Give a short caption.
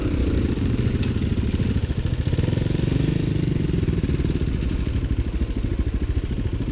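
Motorcycle engine under the rider.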